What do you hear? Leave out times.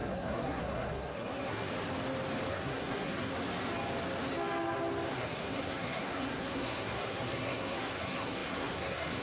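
Passenger trains at station platforms.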